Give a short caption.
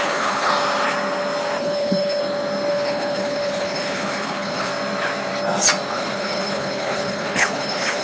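Vacuum cleaner running steadily with a whine over its rush of suction, the rush swelling and fading as the hose nozzle is drawn over a cat's fur.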